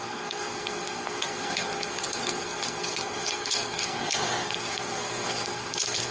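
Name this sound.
plastic parts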